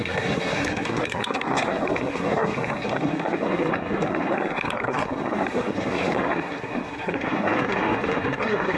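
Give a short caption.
Cyclocross bike being ridden hard over rough ground, with wind buffeting the microphone: a dense, steady rush of noise scattered with sharp rattling clicks from the bike.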